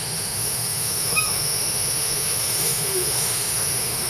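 Steady high-pitched chorus of insects over a low steady hum, with faint distant voices.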